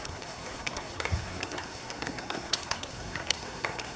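A bird calling, with a short low call about one and a half seconds in, over many scattered sharp clicks and crackles.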